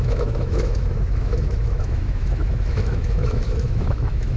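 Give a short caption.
4WD vehicle driving on a rough dirt track: a steady heavy rumble of engine and tyres on loose rocky ground, with a mid-pitched engine drone that fades in and out.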